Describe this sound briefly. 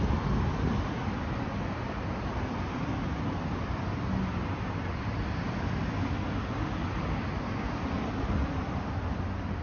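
City street traffic.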